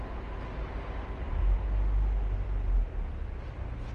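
Low rumble with an even hiss behind it, swelling about one and a half seconds in and easing off near the end; no engine is running.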